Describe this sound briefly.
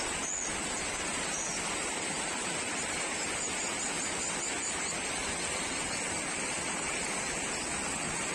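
Muddy floodwater of a swollen river rushing steadily past, a continuous even noise.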